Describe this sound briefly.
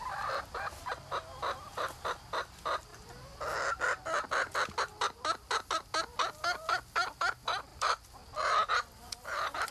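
Flock of hens clucking.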